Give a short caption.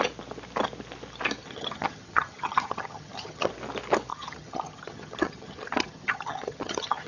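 Close-miked open-mouth chewing of sticky, chewy Swedish candy: an irregular, unbroken stream of wet smacks and clicks as the candy pulls away from the teeth.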